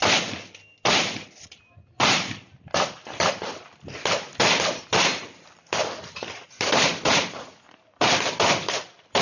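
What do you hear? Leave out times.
Handgun fired string after string, mostly as quick pairs of shots with short pauses between, during a practical-shooting stage run.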